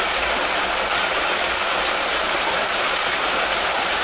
Piatkowo district, Marysienki alotments - garage in the rain
rain drops on a metal roofing
Poznań, Poland, 7 June